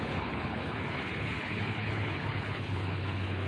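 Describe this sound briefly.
Road traffic going past close by.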